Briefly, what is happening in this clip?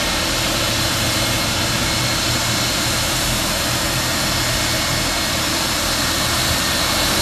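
Boeing 757-200's jet engines running at taxi power: a steady rumble under a high turbine whine.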